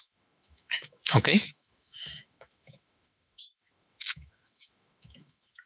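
A handful of faint, brief computer mouse clicks spaced over a mostly quiet few seconds, with one short spoken word near the start.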